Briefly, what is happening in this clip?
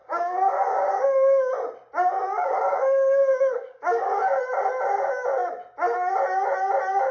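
Alaskan Malamute howling, a run of long howls, each wavering up and down in pitch, with two short silent breaks.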